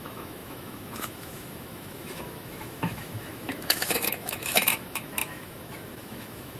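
A brief flurry of small sharp clicks and rattles, about two and a half to five and a half seconds in, from hand tools and bicycle hub parts being handled during a front hub service; otherwise quiet.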